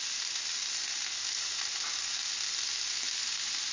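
Rye bread toasting in clarified butter (ghee) in a cast iron skillet over medium-low gas, sizzling steadily with a few faint pops.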